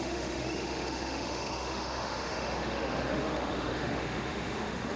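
Steady rumbling noise with a constant low hum.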